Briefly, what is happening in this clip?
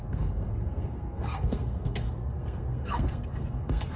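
Sneakers scuffing and squeaking on a concrete floor during quick footwork.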